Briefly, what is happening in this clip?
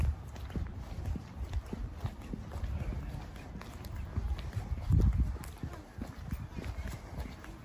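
Footsteps of people walking on pavement, a run of faint regular steps, over a low rumble.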